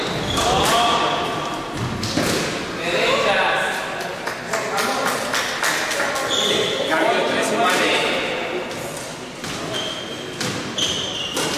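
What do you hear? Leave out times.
Squash rally: the ball cracking off rackets and thudding against the court walls, with sneakers squeaking on the wooden floor, all echoing in the enclosed court.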